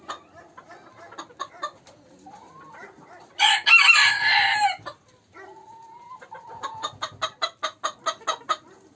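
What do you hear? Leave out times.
Chickens clucking.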